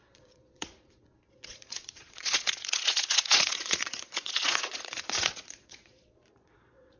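A foil Yu-Gi-Oh Shadow Specters booster pack wrapper is torn open and crinkled by hand. A dense crackling rustle starts about one and a half seconds in and dies away about five and a half seconds in.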